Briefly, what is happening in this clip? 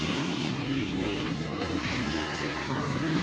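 Several motocross dirt bikes racing around the track, their engines revving up and dropping off again and again as they take the jumps, with more than one engine heard at once.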